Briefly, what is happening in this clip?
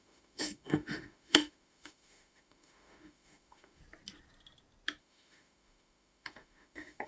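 Clicks and knocks of the wooden vise and its crank being adjusted and tightened around the lighter.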